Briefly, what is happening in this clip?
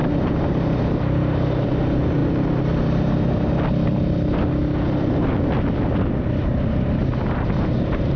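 Honda Rebel 500's parallel-twin engine through a Two Bros aftermarket exhaust, idling with a steady low pulse.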